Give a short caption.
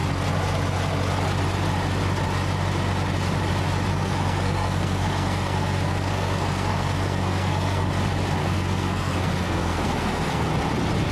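John Deere 1030's three-cylinder diesel working steadily with a PZ-Zweegers mower in the grass.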